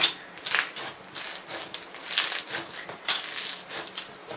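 Bead-filled floam slime squeezed and kneaded by hand, the beads crunching and crackling in a quick, uneven string of pops.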